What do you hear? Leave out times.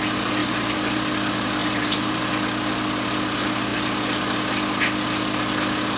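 Aquarium air stone bubbling steadily, with faint scattered ticks of bursting bubbles, over a constant low hum from the tank's equipment.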